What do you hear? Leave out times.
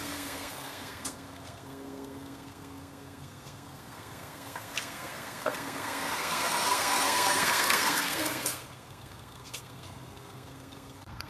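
Small tracked robot platform driving, its drive motors running with a low hum that shifts in pitch, with scattered clicks and two longer surges of rushing noise.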